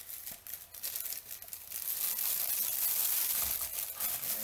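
Clear plastic packaging crinkling and rustling as it is handled, growing louder about halfway through.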